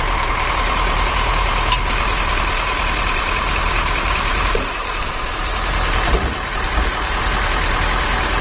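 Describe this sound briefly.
Ford F550 Super Duty's 6.7-litre Power Stroke V8 turbodiesel idling steadily with a light diesel clatter, heard from under the front wheel well.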